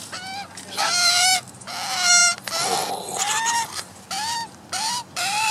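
Young Australian magpie calling over and over: about eight short squawks, each rising and then falling in pitch, roughly one every half second.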